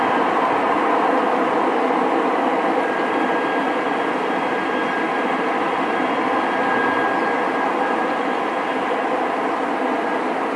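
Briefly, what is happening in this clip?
Sukhoi Superjet 100's twin SaM146 turbofan engines running as the jet rolls along the runway: a steady rushing noise with a faint high whine over it.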